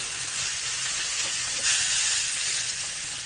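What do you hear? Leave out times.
Bone-in ribeye steak and green onions sizzling in rendered beef fat on a hot grill pan.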